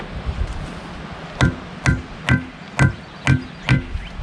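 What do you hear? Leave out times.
A short clatter of tools being picked up from a tray.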